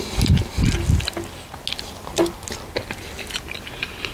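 A person chewing a mouthful of crisp griddle pancake with whipped cream, close to the microphone, with a few low thumps in the first second and scattered sharp clicks.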